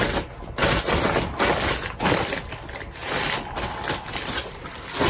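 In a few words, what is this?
plastic bag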